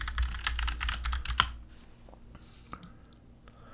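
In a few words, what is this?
keyboard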